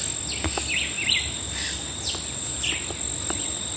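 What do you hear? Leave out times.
Steady high-pitched insect chorus running throughout, with many short bird chirps and calls scattered over it.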